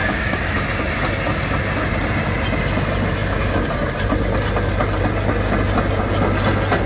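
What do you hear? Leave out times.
Cabless Develon Concept X2 crawler dozer running steadily as it pushes gravel with its blade, with a scatter of small clicks and crunches from its tracks and the stones.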